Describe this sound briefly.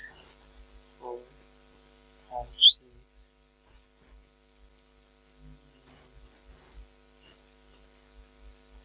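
Steady electrical mains hum on the recording, with a low throbbing underneath and a few faint brief noises.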